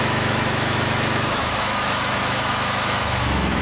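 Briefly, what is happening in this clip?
Honda EM4500S generator engine running steadily under a heavy test load while its governor setting is checked.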